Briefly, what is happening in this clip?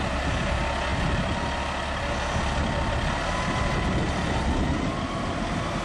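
Caterpillar 3406 inline-six diesel of a 1989 Ford LTS9000 vacuum truck pulling away under load.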